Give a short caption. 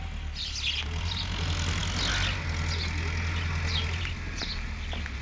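Birds chirping repeatedly over the low, steady hum of a distant tractor's diesel engine.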